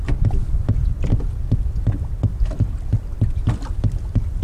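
A foot stomping rhythmically on a fishing boat's floor, about four thumps a second. It is an old trick to draw white bass under the boat.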